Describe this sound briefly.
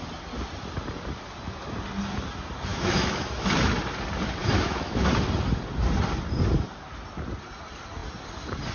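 Hong Kong double-decker electric tram running, heard from the upper deck.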